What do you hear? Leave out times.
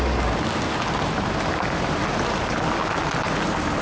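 Nissan Qashqai engine running low as the car pulls up and stops.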